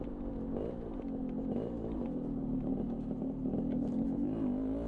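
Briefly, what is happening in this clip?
Yamaha RXZ's single-cylinder two-stroke engine being ridden, its pitch climbing and dropping back several times as the throttle is opened and closed through the gears, with wind rumble on the microphone.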